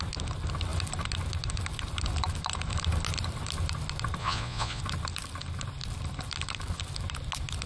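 Raindrops hitting the camera and microphone on a moving motorcycle: irregular sharp ticks, several a second, over the low steady rumble of the motorcycle and the wind.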